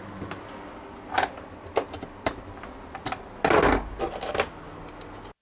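Scattered light clicks and knocks of hand tools and fittings being handled in a small wooden space, with a louder clatter about three and a half seconds in. The sound cuts off suddenly near the end.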